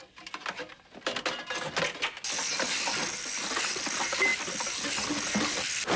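Metallic clinking and rattling as garbage is fed into a tin-box robot machine, then a steady hiss, and a heavy low clunk near the end.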